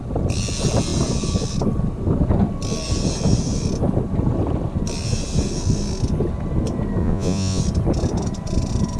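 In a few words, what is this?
fishing reel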